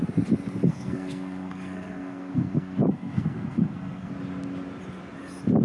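A steady low mechanical hum, like an engine running at idle, with a few short faint vocal sounds over it.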